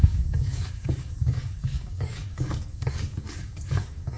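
Spatula stirring and scraping a tempering of seeds, dal and peanuts in hot oil around a nonstick pan, in repeated strokes of about two or three a second.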